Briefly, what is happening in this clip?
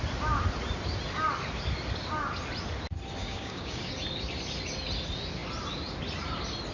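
Birds calling in woodland.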